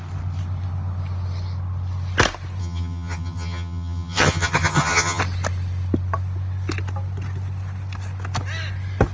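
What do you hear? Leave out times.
An axe chopping wood on a stump chopping block.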